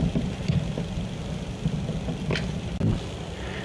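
A few faint, sharp metallic clicks and a soft knock from pliers gripping and twisting a faucet's brass valve stem to work it loose, over quiet room tone.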